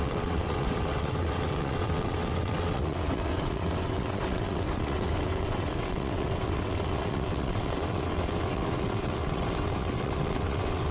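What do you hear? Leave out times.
Motorcycle engine pulling through the gears.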